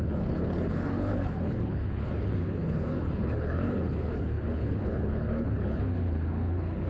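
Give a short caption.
Engine of a 4x4 race quad running hard under load, its revs rising and falling with the throttle over rough ground.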